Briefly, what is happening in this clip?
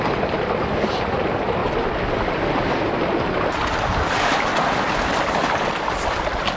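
Dense, continuous splashing of a large shoal of tilapia thrashing at the pond surface in a feeding frenzy, with wind buffeting the microphone.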